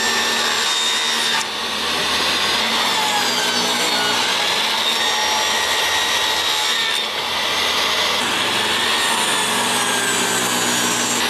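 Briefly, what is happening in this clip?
Portable table saw running and ripping pressure-treated decking boards into strips, a steady motor whine with the blade cutting through the wood.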